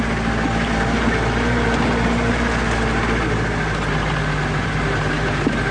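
Engine of a small van running steadily under load as it climbs a rough dirt mountain track, heard from inside the cabin. Its note drops a little about halfway through.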